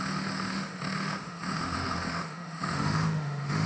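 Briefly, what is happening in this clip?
Off-road 4x4's engine revving in short repeated surges.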